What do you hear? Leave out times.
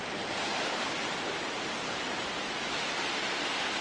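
Ocean surf breaking on a shore.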